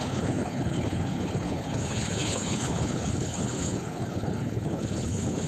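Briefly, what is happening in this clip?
Steady wind rumble on the microphone of a camera riding on a moving bicycle, with a hiss higher up that comes and goes.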